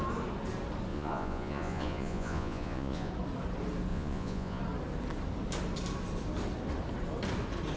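Baggage hall ambience: a steady low hum with faint voices of other travellers, and a few sharp clicks near the end.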